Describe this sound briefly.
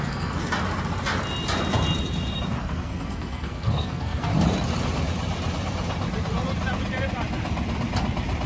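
Engine of a Mahindra Alfa Plus three-wheeler load carrier running steadily as it is driven slowly down the car-carrier deck and off the ramp.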